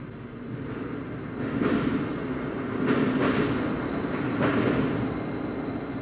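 Machinery of a mechanical multi-storey car park running. A low motor-and-gear rumble builds over the first two seconds and then holds, with several short metallic screeches about two, three and a half and five seconds in.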